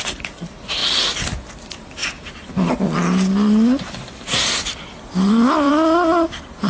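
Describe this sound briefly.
A cat giving three drawn-out, low meows that each rise in pitch.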